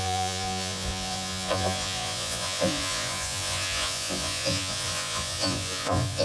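Slotted wooden spatula stirring chopped tomatoes, onions and peppers frying in a ceramic-coated pot: a faint sizzle with scattered taps and scrapes against the pot, coming closer together near the end.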